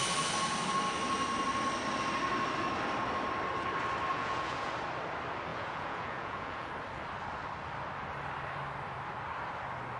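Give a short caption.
Twin-engine business jet on final approach with gear down, its turbofans whining over a broad rush of engine noise.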